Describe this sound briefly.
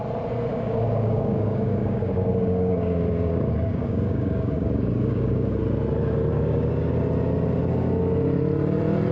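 Motorcycle engine under way, its pitch climbing as it pulls through the revs and dropping back at each gear change or roll-off, several times over.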